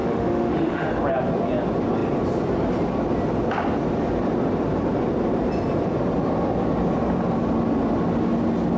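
Steady rushing noise with a constant low hum from the hot shop's gas-fired glory hole and furnace burners and their blowers. There is a brief sharp sound about three and a half seconds in.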